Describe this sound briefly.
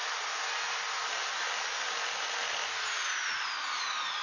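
Power drill bit grinding into the glass screen of an OUKITEL K4000 smartphone, the motor giving a steady high whine over the gritty grinding.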